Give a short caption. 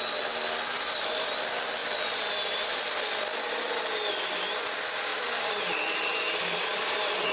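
Stihl GTA 26 12-volt battery pruning saw cutting through a timber board, its motor whine dipping in pitch and recovering again and again as the chain bites into the wood.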